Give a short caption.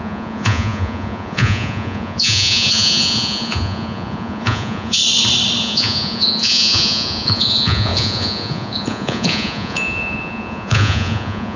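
Basketball dribbled and bounced on a hardwood gym floor in irregular runs of sharp bounces that echo in the hall, with bursts of high-pitched sneaker squeaks as the players cut and drive. A steady low hum runs underneath.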